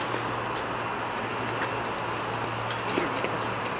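Steady outdoor background noise with a low, even hum that cuts off near the end, and a few faint clicks.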